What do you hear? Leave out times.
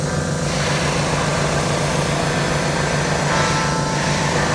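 Gravity-feed airbrush spraying a white base coat onto a wooden jerkbait body: a steady hiss of air and paint, over a low steady hum.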